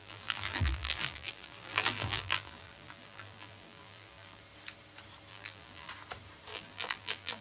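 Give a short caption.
Plastic casing and parts of a small portable inverter generator being handled during disassembly: irregular clicks and knocks.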